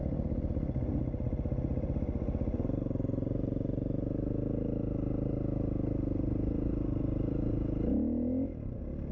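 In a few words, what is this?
dirt bike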